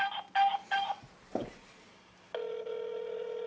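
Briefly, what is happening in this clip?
A telephone call being placed: a quick run of about eight button clicks.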